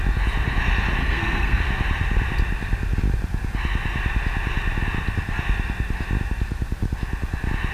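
Wind buffeting an outdoor microphone, a heavy fluttering rumble over a steady high hiss. One sharp ringing knock sounds near the end.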